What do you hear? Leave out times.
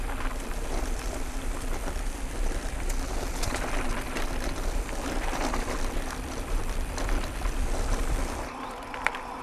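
Wind rushing over the microphone and tyres rolling on a fast downhill run on an e-mountain bike, with scattered clicks and rattles from the trail.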